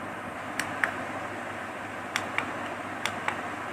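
Small push-button clicks on the strobe light's controls, three times over, each a pair of light clicks about a quarter second apart: a button pressed and released to change the flash mode.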